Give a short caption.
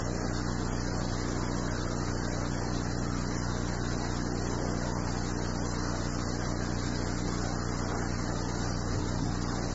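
Steady electrical hiss and mains hum from the recording microphone, with no other sound above it.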